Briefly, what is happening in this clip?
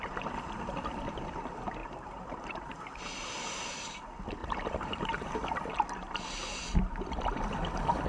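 Scuba diver breathing through a regulator underwater.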